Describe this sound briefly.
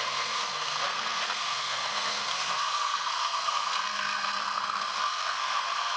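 Angle grinder cutting into the cast-on lump on top of a bronze church bell, a steady grinding of the disc in bell metal.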